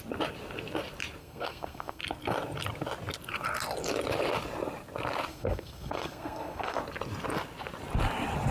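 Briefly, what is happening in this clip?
Panipuri being eaten in big mouthfuls: the crisp fried puri shells crunching and cracking between the teeth, with chewing in between. An irregular run of many crunches, close to the microphone.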